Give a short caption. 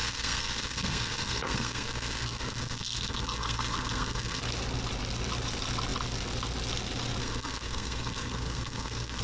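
Egg waffle batter sizzling in a hot cast-iron Hong Kong egg waffle iron, a steady hiss over a low steady hum. A few sharp clicks break through.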